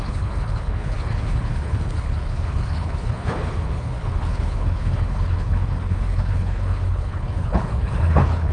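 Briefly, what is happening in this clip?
Wind buffeting the microphone.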